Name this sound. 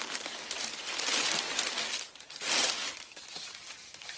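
packing paper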